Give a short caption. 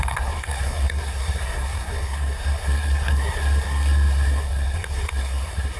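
Wind buffeting the microphone of a wing-mounted camera on a hang glider in flight.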